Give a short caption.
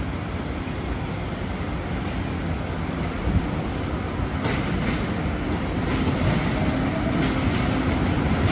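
MBTA Green Line light-rail train running on street-side tracks, getting louder as it approaches and passes, mixed with road traffic.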